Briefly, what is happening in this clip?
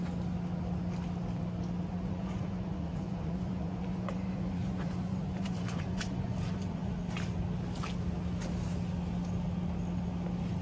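Outdoor street ambience under a steady low hum.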